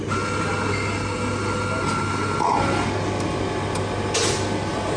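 Self-service automatic coffee machine starting a cappuccino: its motor starts a moment after the button press and runs with a steady whir and whine. A sharp clack comes about halfway through, and a softer click follows later.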